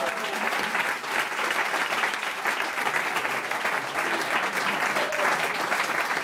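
Audience applauding: dense, steady clapping from a room full of people, with a few voices mixed in.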